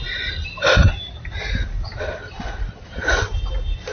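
A person breathing hard close to the microphone, a breath about every three-quarters of a second, with wind rumbling on the mic and a thump about a second in.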